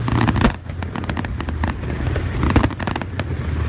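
A fireworks display bursting: a rapid run of bangs and crackles, the loudest about half a second in and again near three seconds, over a steady low rumble.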